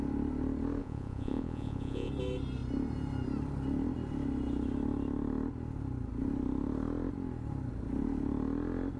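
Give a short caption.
Sport motorcycle's engine running loud through a single silencer while riding, its note rising and falling in stretches as the throttle is opened and eased off.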